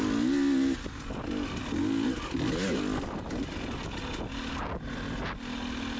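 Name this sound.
dirt bike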